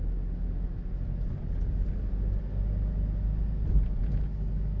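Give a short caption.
A car driving slowly through city streets: a steady low rumble of engine and tyres, with a hum that rises and falls in pitch as the speed changes.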